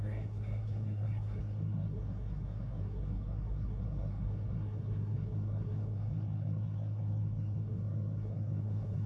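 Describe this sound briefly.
Peterbilt semi's diesel engine running at low, steady revs as the truck creeps forward, heard from inside the cab.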